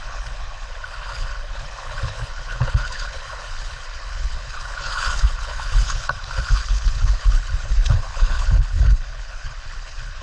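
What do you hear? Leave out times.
Mountain stream water rushing and splashing.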